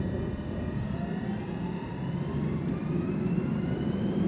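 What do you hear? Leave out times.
Electric multiple unit train pulling away under power, its traction motors whining and rising in pitch as it gathers speed over a steady rail rumble.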